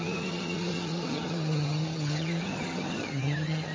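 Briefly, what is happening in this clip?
Nissan Patrol four-wheel drive's engine working hard under load as it crawls up a steep, rutted dirt climb.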